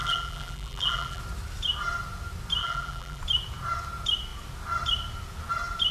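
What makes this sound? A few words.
animal call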